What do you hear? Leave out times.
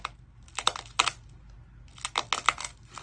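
A small plastic packet crinkling in several short, crackly bursts as it is handled and slit open with a craft knife.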